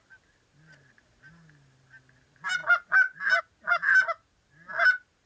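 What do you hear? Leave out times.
Goose honks.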